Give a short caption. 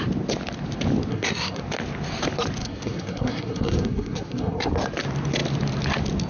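A miniature schnauzer's paws and claws clicking irregularly on stone paving as it trots, heard close up.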